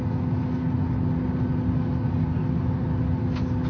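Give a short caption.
Steady cabin drone of a Boeing 737 airliner on the ground before takeoff, a constant low hum with fainter steady tones above it. Light clicks and paper rustles of a seat-pocket card and magazine being handled run through it.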